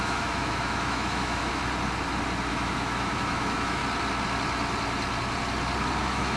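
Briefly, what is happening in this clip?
Heavy diesel engine of earthmoving machinery running steadily with a deep, even rumble.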